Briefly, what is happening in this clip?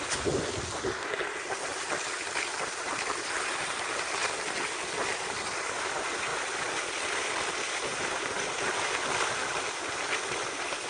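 Steady hiss of skis sliding over groomed snow, with air rushing past the microphone during a downhill run.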